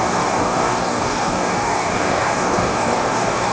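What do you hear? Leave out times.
A distant engine drone over a steady hiss.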